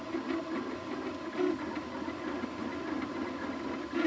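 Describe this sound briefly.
Desktop FDM 3D printer running.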